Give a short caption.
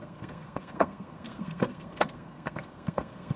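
Thin aluminum sheet panel being handled: irregular light clicks and knocks as the sheet flexes and is set against the car's frame for a test fit.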